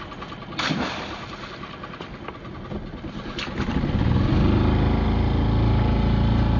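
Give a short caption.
Small boat's outboard motor ticking over quietly.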